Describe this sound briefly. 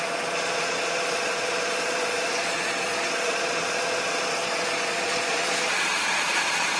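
Hwacheon 6-inch chucker turning center cutting an aluminium (AL 6061) part with live rotary tools: steady whining tool-spindle tones over a constant machining hiss.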